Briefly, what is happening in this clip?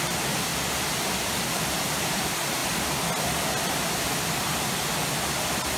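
Steady rushing and churning of water in a hydrotherapy pool.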